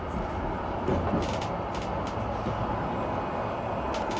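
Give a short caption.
City tram running along street track, heard from inside the cab area.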